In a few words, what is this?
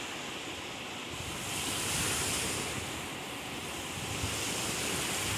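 ocean waves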